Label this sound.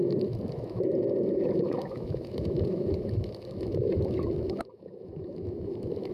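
underwater water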